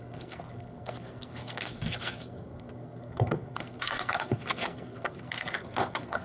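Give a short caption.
Cardboard box of 2016/17 SPx hockey cards being opened by hand and the foil-wrapped card packs inside crinkling as they are handled, in short irregular crackles and rustles.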